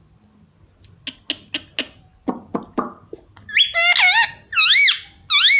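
A run of short sharp clicks and knocks, then an Indian ringneck parakeet calling: a quick warbling call about four seconds in, followed by two high calls that each rise and fall.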